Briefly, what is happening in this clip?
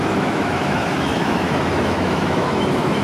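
Double-decker sleeper coach's diesel engine running close by at low speed, over steady road-traffic noise.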